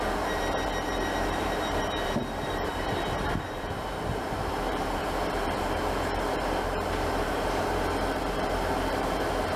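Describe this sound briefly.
Class 158 diesel multiple unit standing at the platform with its underfloor diesel engines running in a steady drone.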